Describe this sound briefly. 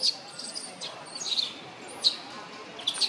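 Newborn macaque crying.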